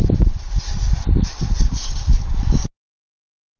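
Wind buffeting the Reolink Argus Eco Ultra security camera's built-in microphone: a loud, irregular low rumble with sharp crackles. It cuts off abruptly about three seconds in.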